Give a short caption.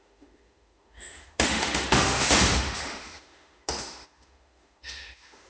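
Punches landing on a hanging heavy bag.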